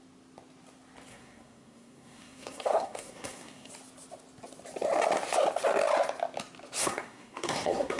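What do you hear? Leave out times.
Small cardboard product boxes handled by hand.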